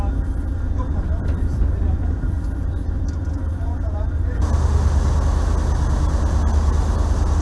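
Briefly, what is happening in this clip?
Loud, steady low rumble of wind buffeting the microphone and vessel noise aboard a ship under way at sea, with indistinct voices faintly underneath. The rumble changes abruptly in character several times.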